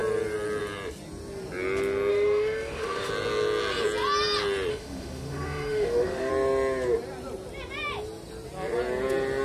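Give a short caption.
Pegon calves bawling, one long call after another, several overlapping at times, with fairly high-pitched voices.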